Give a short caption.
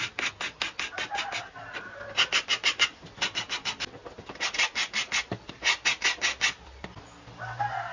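Sandpaper on a sanding stick rubbed back and forth along the edge of a thin glued wood part.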